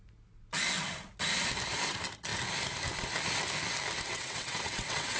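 Electric mini chopper (a motor unit on a bowl) blending soaked dates into a strawberry and coconut milk mixture: two short pulses about half a second in, then a continuous run.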